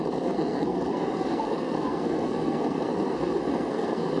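Steady noise of a Boeing 737-400's CFM56-3 turbofan engines and airflow, heard inside the passenger cabin during the climb after takeoff.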